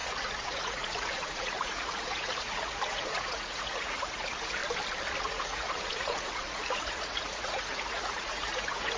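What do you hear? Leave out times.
River water flowing, a steady rushing babble with fine trickling detail.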